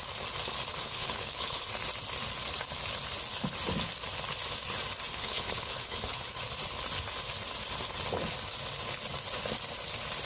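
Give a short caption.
Gourd and brinjal pieces sizzling as they fry in oil in a pot, a steady hiss with a few faint ticks now and then.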